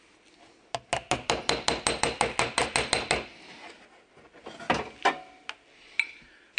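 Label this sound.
hammer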